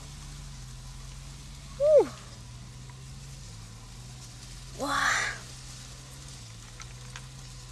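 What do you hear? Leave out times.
An animal calling.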